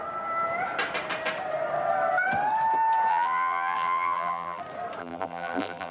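Sound from a television playing a nature programme: long, held tones that glide and step slowly in pitch, with a few sharp clicks about a second in.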